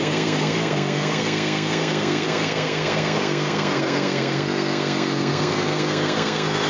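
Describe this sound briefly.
Turbocharged John Deere 4455 diesel hot farm tractor at full throttle pulling a weight-transfer sled.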